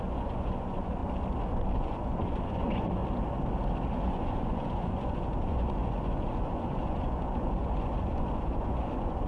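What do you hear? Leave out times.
Steady road noise of a car driving on a wet road in rain, tyres hissing on the wet surface, heard from inside the car.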